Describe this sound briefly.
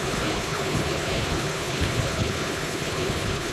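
A Honda Pilot's 3.5-litre V6 idling steadily from above the open engine bay. It has just been started after an oil change and is being run briefly to circulate the new oil.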